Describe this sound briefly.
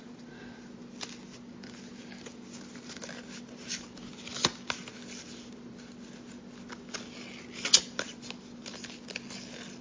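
Cardboard football trading cards being flipped through one at a time in the hands: soft sliding with scattered sharp snaps and taps of card edges.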